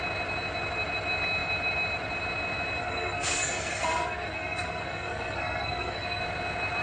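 WDP-4D diesel-electric locomotive's EMD two-stroke engine running close up with a steady drone and whine as the loco eases up to couple onto the coaches. A short burst of air hiss comes about three and a half seconds in.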